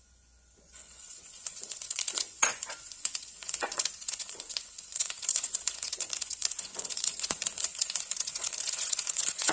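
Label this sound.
frying oil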